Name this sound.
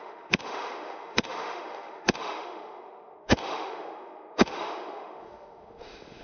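pistol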